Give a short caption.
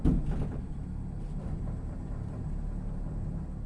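Low rumble and vibration inside a Busan Blue Line Park sky capsule, a small autonomous car running on an elevated rail track, with a few thumps and knocks from the ride.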